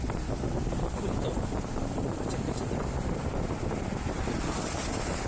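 Wind buffeting the microphone from a moving car: a loud, steady rush of air with constant crackling gusts, which cuts in sharply at the start over the car's engine hum.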